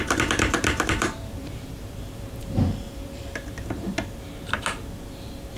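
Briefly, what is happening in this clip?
Motospeed GK82 mechanical keyboard with linear red switches being typed on: scattered single keystrokes.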